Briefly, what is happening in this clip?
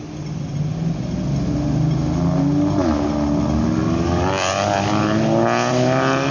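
Double-decker bus driving past, its engine note climbing as it accelerates.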